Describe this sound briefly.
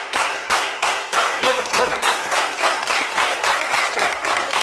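Audience applauding.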